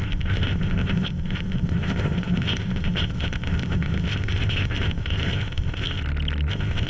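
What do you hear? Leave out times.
Can-Am ATV engine running under throttle as the machine is ridden along a rough trail.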